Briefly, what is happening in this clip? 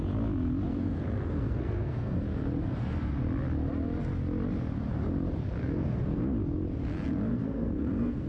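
Motocross bike engine revving up and down again and again as the rider accelerates and backs off between corners and jumps, heard on board the bike over the rush of riding, with other bikes running nearby.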